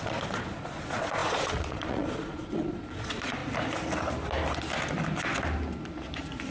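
A sheet of white paper being folded and creased by hand on a wooden table: irregular rustling with short, sharp crackles as fingers press and slide along the folds.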